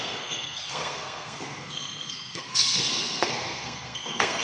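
Badminton rackets striking a shuttlecock back and forth in a doubles rally: several sharp hits, the loudest nearly three seconds in, each echoing in a large hall.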